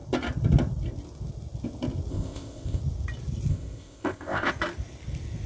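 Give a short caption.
Handling sounds over a charcoal fire: a ceramic teapot clinks as it is set on a kettle, and a plastic tub is handled, giving a run of sharp clicks and knocks over a low rumble.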